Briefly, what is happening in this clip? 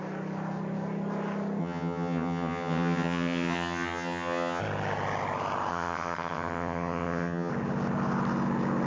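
Piston-engined propeller aircraft flying past.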